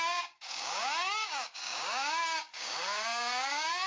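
Small brass model steam siren run on low-pressure compressed air from an air blow gun: a string of wails, each rising in pitch as the air comes on and dropping as it is shut off, with air hiss behind. Two short wails follow the end of an earlier one, then a longer one starts about three seconds in and holds near its top pitch.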